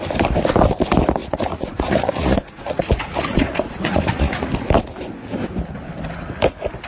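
Close handling noise from a body-carried camera as the wearer moves: a busy, irregular run of knocks, rustles and gear clatter.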